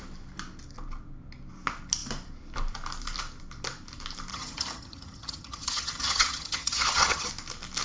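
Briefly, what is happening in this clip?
Hockey card pack wrappers being torn open and crinkled by hand, in irregular crackly bursts with small clicks and handling noises between them.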